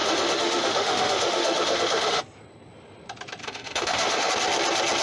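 A turning tool cutting the base of a monkey puzzle wood bowl spinning on a lathe, with a rapid, rhythmic knocking as the tool meets the soft pith on each turn. The cut stops about two and a half seconds in and starts again about four seconds in.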